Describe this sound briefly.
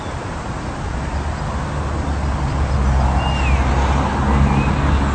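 Outdoor ambience.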